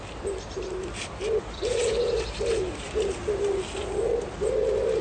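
A pigeon cooing: a steady run of low, hooting coos, some short and a couple drawn out longer.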